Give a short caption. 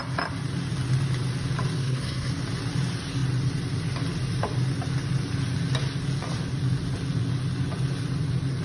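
Mushrooms and bell peppers sizzling as they fry in a pan, stirred with a wooden spatula that clicks against the pan a few times, over a steady low hum.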